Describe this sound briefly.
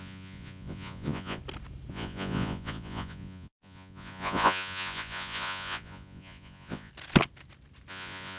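Metal parts of a Taig mini lathe's 5C headstock being handled and fitted by hand: scattered clicks, clinks and short scrapes.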